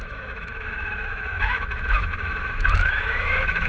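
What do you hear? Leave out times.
Traxxas RC car driving on pavement, heard from a camera mounted on the car: its motor whines in gliding tones that rise and fall as it speeds up and slows down, over a steady low rumble of tyres and wind.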